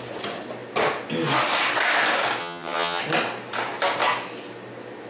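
Clear plastic packaging tray of a boxed vinyl figure set being handled: a few sharp plastic clicks and crinkly rustles as it comes out of its cardboard box and is worked open.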